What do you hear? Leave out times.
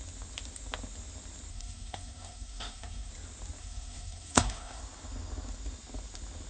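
Burning firewood crackling: scattered sharp pops and snaps.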